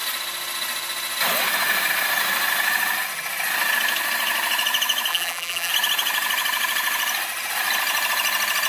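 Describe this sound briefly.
Warrior 18V cordless drill spinning a Craftsman 1-3/4 inch bimetal hole saw through a wooden board.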